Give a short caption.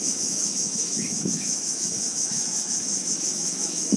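Steady high-pitched insect chorus.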